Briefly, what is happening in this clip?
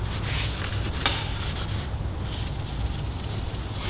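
Cloth rag rubbing over an Akrapovic stainless steel exhaust header, wiping handprints and oil off the pipe: uneven rubbing strokes.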